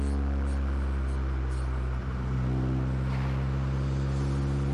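Honda CR-Z Mugen RZ's engine and exhaust running steadily at a light cruise, with a brief dip in level a little over two seconds in.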